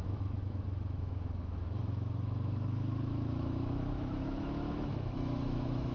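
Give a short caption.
Onboard sound of a 2023 Honda CB500F's parallel-twin engine under way, rising in pitch as it accelerates.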